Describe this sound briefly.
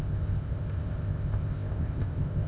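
A vehicle approaching on a paved road.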